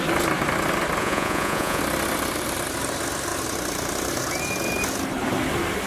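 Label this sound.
engine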